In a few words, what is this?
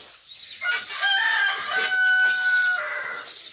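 rooster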